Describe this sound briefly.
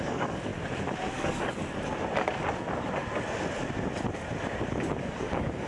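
Tatra T3 tram running along the track: a steady rumble of wheels on the rails.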